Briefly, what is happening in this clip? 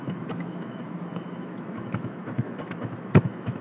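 Computer keyboard and mouse clicks over a steady low hum: faint scattered ticks.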